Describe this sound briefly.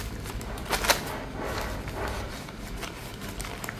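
Brown kraft-paper bag and a paper slip being handled and unfolded by hand: faint, intermittent rustling and crinkling, with a few sharp paper crackles.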